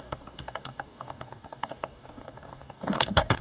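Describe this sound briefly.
Steady chirring of insects in the background.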